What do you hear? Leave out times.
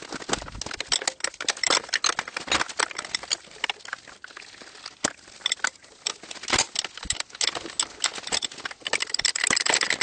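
Spanner and steel engine parts clinking and tapping as the rocker gear and push rods are taken off a Dorman 2RB diesel's cylinder head.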